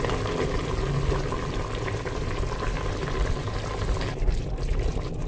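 Oxtail gravy simmering and bubbling in a pot as it thickens, with cooked broad beans tipped in from a bowl and splashing into it near the start.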